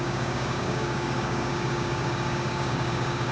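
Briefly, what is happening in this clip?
John Deere S670i combine harvester running steadily in rice, a constant machine hum made of several steady tones.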